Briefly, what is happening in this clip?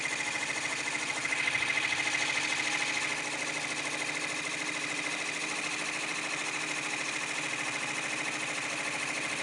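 Brother PR-1000e ten-needle embroidery machine running steadily with a rapid, even stitching rhythm as it sews the tack-down stitch around an appliqué.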